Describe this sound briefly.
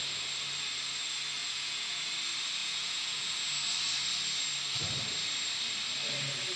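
Electric motor and propeller of an indoor control-line Gee Bee model plane running steadily in flight, a steady high-pitched sound that holds an even level.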